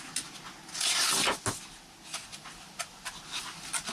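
Paper pages of a handmade junk journal rustling as they are turned and smoothed by hand: one longer rustle about a second in, with a few light paper clicks and taps around it.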